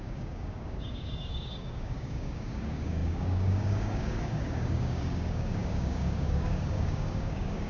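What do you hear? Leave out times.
Roadside traffic: motorbikes and cars running and passing in a steady rumble.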